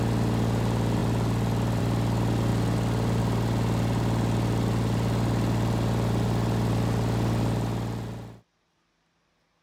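1970s Ford 4000 tractor's three-cylinder diesel engine running steadily at a low idle-like speed, heard close to its vertical exhaust stack. The sound fades and cuts off about eight and a half seconds in.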